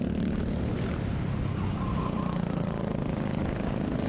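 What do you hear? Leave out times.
Rental go-kart engine running, heard from on board, its revs rising and falling through the corners.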